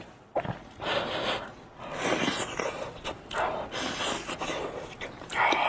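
Close-miked eating sounds: biting and chewing soft, hot braised meat, with about four noisy breaths in and out through the mouth to cool the hot bite.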